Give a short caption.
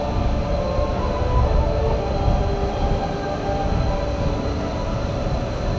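A spinning chair-swing ride in motion: wind buffeting the microphone as the ride goes round, over a steady mechanical whine.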